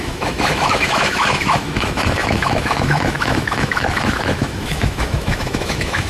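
A three-week-old cocker spaniel puppy moving about in her pen: faint, irregular light taps and rustles, several a second.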